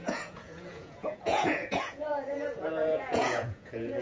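An elderly man coughing several times, sharp harsh coughs, the loudest about one and a half seconds in and again near the end, with a few words spoken in between.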